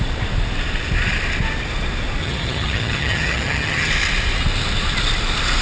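Skis sliding and scraping over packed snow as skiers glide close past, a hiss that swells twice, over a low rumble of wind on the microphone.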